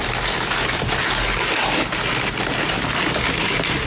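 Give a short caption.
Crepe paper rustling and crinkling in the hands as it is wrapped around a round cardboard box, a continuous run of irregular soft crackles.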